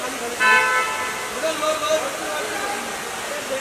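Several voices calling out over one another, with a short steady high tone about half a second in, lasting about half a second.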